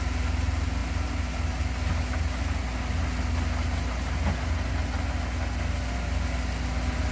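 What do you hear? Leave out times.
Diesel engine of a Caterpillar 943 crawler loader running steadily with a deep, low sound as the machine works loose earth.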